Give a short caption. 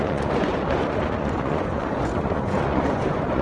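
Steel roller coaster train running along its track, heard from a rider's seat: a steady rumble of wheels on rail mixed with wind rushing over the microphone.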